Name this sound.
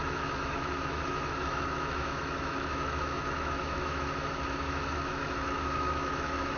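milling machine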